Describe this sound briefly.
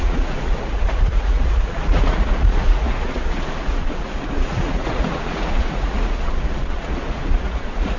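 Sea waves breaking and washing against a rocky shore in a steady surging rush, with wind rumbling on the microphone.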